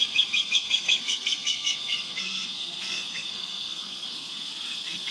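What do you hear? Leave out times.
Osprey fledgling calling.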